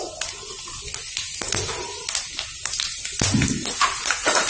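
Mustard and cumin seeds crackling in hot oil in an iron kadhai at the start of a tadka: irregular sharp pops, several a second, over a faint sizzle.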